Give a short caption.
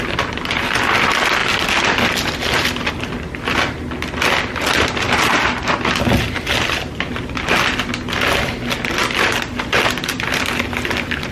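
Plastic zip-top bag crinkling and rustling as handfuls of washed lettuce are packed into it, with irregular crackles throughout.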